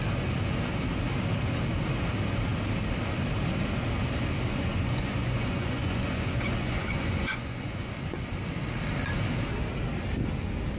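Steady rush of ventilation and fan noise in an Airbus A320 cockpit. One sharp click comes about seven and a half seconds in, and a few lighter clicks follow near the end.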